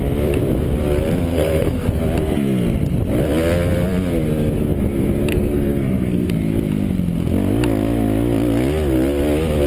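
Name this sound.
dirt bike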